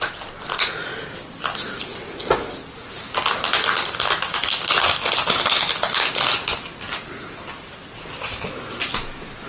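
Scissors snipping through the top of a foil Carddass booster pack in a few sharp clicks, then the wrapper crinkling and rustling as the cards are pulled out, busiest from about three to six and a half seconds in.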